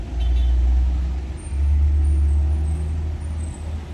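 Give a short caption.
Heavy diesel truck engine rumbling deep and uneven, swelling up and easing back several times.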